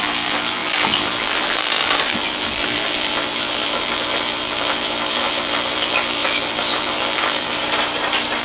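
Aquarium powerhead running with its air venturi drawing in air: a faint steady hum with a hiss of fine bubbles. A sharp click comes about a second in, and a brief rustle comes about a second later.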